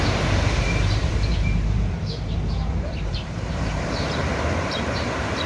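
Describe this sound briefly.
Seaside ambience: waves washing on the shore and wind rumbling on the microphone, with faint high chirps scattered through.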